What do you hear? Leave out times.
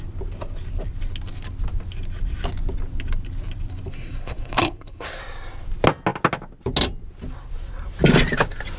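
Electrical wire being handled and trimmed with hand wire cutters: scattered small clicks and rustles.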